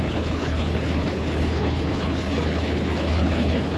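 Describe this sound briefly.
Passenger riverboat's diesel engine running steadily with a low drone, under the rush of water in the boat's wake.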